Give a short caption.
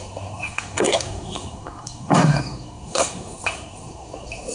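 Scattered clicks and knocks of plastic ignition coil packs being pried up with a flathead screwdriver and pulled out of a VW 2.5-litre five-cylinder engine, with a few louder clattering clusters.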